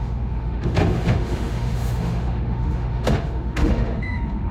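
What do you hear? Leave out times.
A foil pan slid onto a wall oven's wire rack.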